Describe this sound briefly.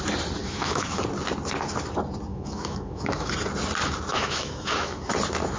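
Paper notebook inserts rustling and flapping as they are handled and fitted into a leather traveler's-notebook cover.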